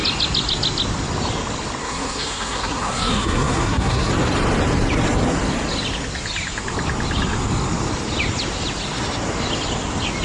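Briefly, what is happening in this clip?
Island nature ambience.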